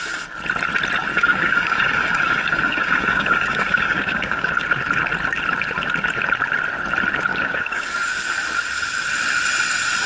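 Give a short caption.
Underwater sound of scuba diving.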